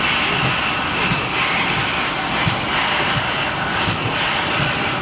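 GWR Large Prairie 2-6-2 tank engine No. 4160 drifting slowly past, with a steady hiss of steam and light clicks at an even beat, about every two-thirds of a second.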